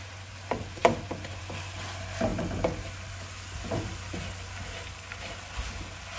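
Chopped callaloo tipped into a nonstick frying pan of okra and peppers and stirred with a wooden spatula, the vegetables sizzling lightly in coconut oil. Scattered sharp knocks of the spatula against the pan come every second or so.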